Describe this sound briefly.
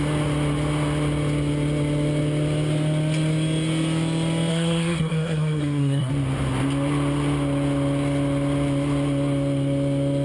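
Renault Clio race car's engine, heard from inside the cabin, running at steady revs under load.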